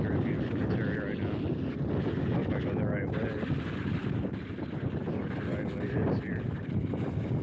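Wind buffeting the microphone over the steady rolling rumble of a dog-pulled wheeled rig moving along asphalt.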